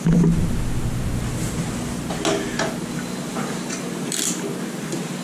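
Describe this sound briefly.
Scattered light metallic clicks and ticks.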